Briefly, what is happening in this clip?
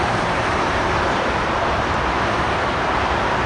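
Jet engines of a landing Airbus A330-300.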